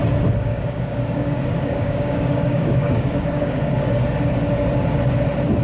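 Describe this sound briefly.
Former JR Nanao Line electric multiple unit running, heard from the driver's cab: a steady rumble with a constant hum and scattered clicks of the wheels over rail joints.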